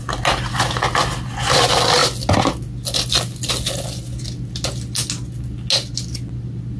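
Cold-medicine packaging being opened by hand: a cardboard box pulled open and a foil blister pack crinkled and torn. There is a louder tearing stretch about one and a half seconds in, and two sharp clicks near the end.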